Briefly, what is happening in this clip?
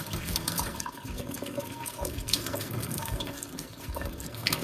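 Kitchen tap running into a stainless steel sink while a knife blade scrapes scales off a wet salmon fillet, with a steady water splash and many quick, sharp scratching strokes.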